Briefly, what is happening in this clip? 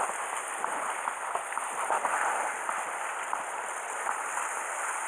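Sea surf washing against rocks.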